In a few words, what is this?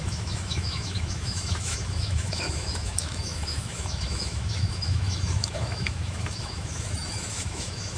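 rooster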